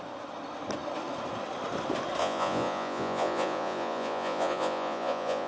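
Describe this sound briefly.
Bombardier TVR guided rubber-tyred tram passing close by.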